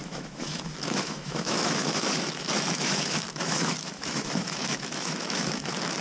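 Hands rummaging through a backpack, with stuff sacks and bags crinkling and rustling in irregular strokes, loudest from about one and a half to three and a half seconds in.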